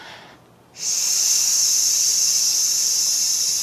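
A man voicing the Taoist lung healing sound: a long, steady, high-pitched hissing "sss" breathed out, starting about a second in and held for about three seconds.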